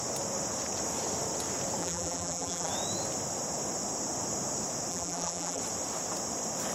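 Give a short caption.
Steady, high-pitched insect chorus of summer field insects such as crickets, unbroken throughout.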